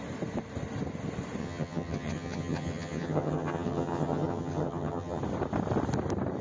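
Road and wind noise of a moving car, with wind rushing on the microphone; it gets louder about two and a half seconds in.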